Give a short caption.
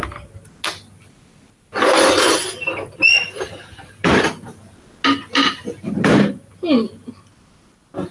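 Kitchen utensils clattering: a metal spoon scraping and clinking against a stainless steel mixing bowl and a metal baking pan, in a string of separate scrapes, clinks and knocks.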